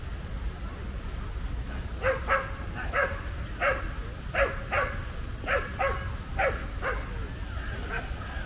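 A dog barking repeatedly: about a dozen short barks, many in quick pairs, starting about two seconds in, over a low steady rumble of city traffic.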